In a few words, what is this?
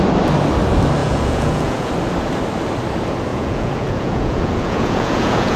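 ocean waves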